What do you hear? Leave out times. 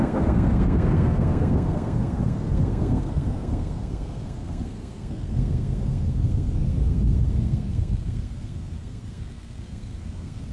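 Thunderstorm.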